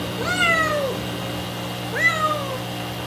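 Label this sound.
kitten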